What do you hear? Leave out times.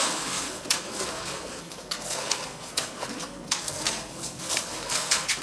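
Workers' hand tools scraping and knocking on wet concrete in irregular strokes as a fresh road slab is spread and levelled, with a bird calling briefly.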